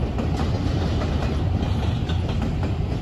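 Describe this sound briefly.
Double-stack intermodal freight train cars rolling past: a steady rumble of steel wheels on the rails.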